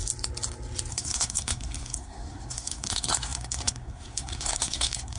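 Clear cellophane wrapper of a 1981 Topps baseball card pack being torn and peeled off by hand, with irregular crackling and crinkling.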